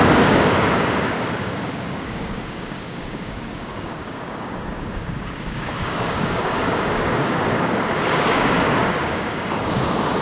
In the beach, Sound of the waves
Zoom H2n MS +XY